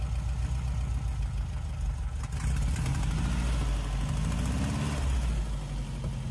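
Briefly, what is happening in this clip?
Newly built 1680 cc dual-port air-cooled VW flat-four in a 1974 Beetle, running during break-in with a big exhaust leak that cannot be pinpointed.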